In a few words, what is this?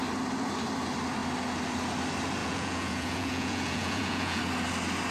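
excavator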